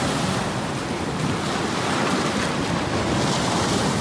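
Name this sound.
ocean waves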